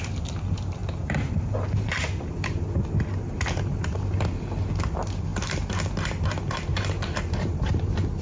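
Light metallic clicks and taps as a pressure gauge's threaded coupler is screwed by hand onto a fitting on a hydraulic hand pump's manifold block. Two sharper knocks come about one and two seconds in, then a quick run of small ticks.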